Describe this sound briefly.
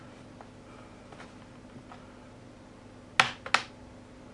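Sharp plastic clicks of the HP Pavilion Gaming 15-ak's plastic case latches snapping loose under a plastic pry tool.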